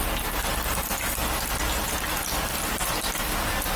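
Red fox eating small pieces of turkey: scattered small mouth clicks and smacks as it licks and chews.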